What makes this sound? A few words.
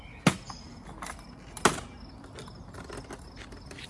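vacuum cleaner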